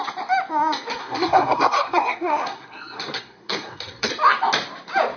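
Five-month-old baby giggling and laughing in repeated wavering bursts, with a few sharp clicks between them.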